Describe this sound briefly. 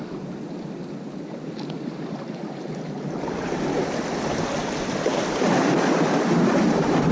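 Small ocean waves washing and splashing against jetty rocks, with wind buffeting the microphone.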